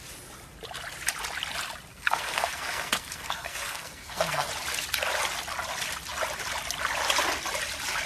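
Hands splashing and swishing through shallow muddy water, in irregular washes that start about a second in and grow louder a little later.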